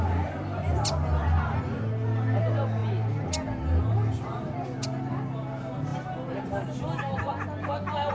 Na feira, um homem pede para seu pássaro cantar.
In the free market, a man asks for your bird to sing.